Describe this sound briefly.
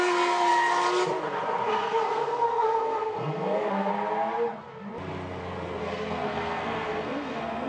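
Supercharged BMW drift car engines held at high revs while drifting, with spinning tyres. The pitch drops and climbs back several times as the throttle is lifted and reapplied.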